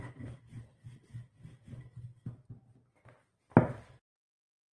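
Wooden rolling pin rolling chapati dough out on a countertop: soft, repeated rubbing strokes about three a second. A sharp knock comes a little under four seconds in, then the sound cuts off into silence.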